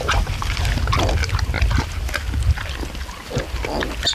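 Piglets grunting in short, quick calls, with a higher squeal about four seconds in.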